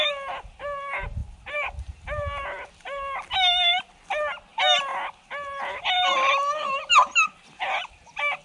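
Beagle hounds baying as they run a rabbit, short pitched bays coming about two a second.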